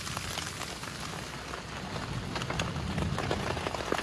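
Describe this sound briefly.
Rain falling steadily, with many close drops ticking sharply onto a surface over a low rumble.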